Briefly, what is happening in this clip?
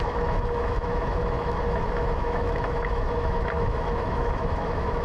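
Steady wind and rolling noise of a bicycle riding on an asphalt path at about 28 km/h, picked up by a handlebar-mounted camera, with a steady hum and scattered light ticks over it.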